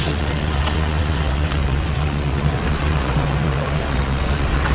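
Mahindra XUV700 SUV's engine running as the car creeps forward: a steady low rumble.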